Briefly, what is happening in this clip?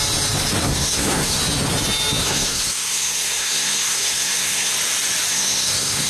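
Angle grinder with a 1 mm cutting disc cutting through rusted sheet steel: a steady grinding hiss, the motor's whine dropping in pitch a few times as the disc bites into the metal.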